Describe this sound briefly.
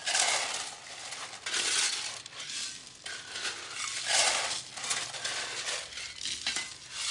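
Shovels digging and scraping into a heap of rounded pebbles, the stones crunching and clattering in a series of irregular scoops, several of them loud.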